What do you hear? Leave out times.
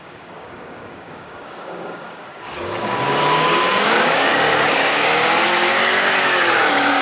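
Cadillac CT5-V sedan doing a burnout.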